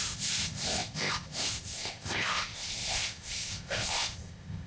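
A strip of cut t-shirt cloth, wet with protectant, is pulled back and forth like floss through a narrow gap in a three-wheeler's metal frame. The cloth rubs in faint, quick strokes, about three a second, and stops a little after four seconds.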